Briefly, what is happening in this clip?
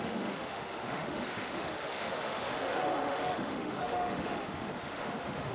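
Boeing 777-300ER's GE90 jet engines at takeoff thrust as the airliner lifts off and climbs away, mixed with heavy wind buffeting on the microphone.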